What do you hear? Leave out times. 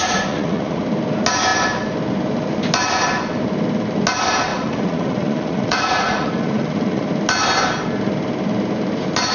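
Sledgehammer blows on hot steel over an anvil, hand-and-striker forging of an axe head.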